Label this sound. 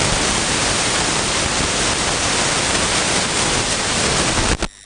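static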